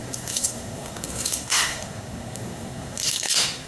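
Wrapper of a 1988 Topps baseball sticker pack being torn open by hand, crinkling and tearing in short bursts: once a little before halfway and again in a longer run near the end.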